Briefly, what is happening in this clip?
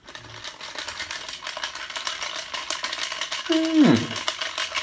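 Front-loading washing machine on a delicates cycle: water and wet clothes sloshing and rattling in the turning drum.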